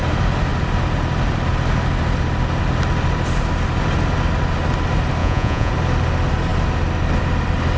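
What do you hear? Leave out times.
Heavy truck's diesel engine idling, a steady low rumble that does not change.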